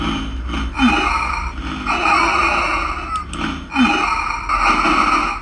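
A movie voice clip from a toy's talking-chip sound list, played through laptop speakers: a man's laboured, gasping breaths and sighs, repeating every second or so, from the dying Qui-Gon Jinn speech.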